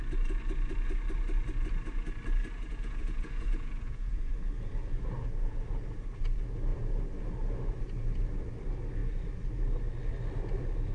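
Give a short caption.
Dirt bike engine running under throttle on a dirt trail, revving up and down with the riding, over a constant low rumble.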